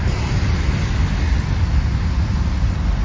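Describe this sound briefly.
Steady low rumble of diesel engines from the wooden abra water taxis at the quay.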